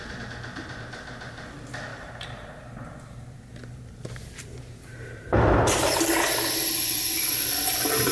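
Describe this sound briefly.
Two toilet flushes in a tiled public restroom.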